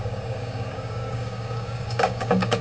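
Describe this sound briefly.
Fishing boat's engine running steadily at idle, with scattered sharp knocks and clatters on the deck.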